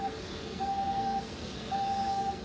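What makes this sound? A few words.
warning beeper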